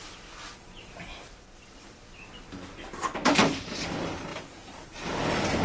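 Glass sliding shower door rolling along its track: quiet at first, then a loud slide about three seconds in and a second, longer slide near the end.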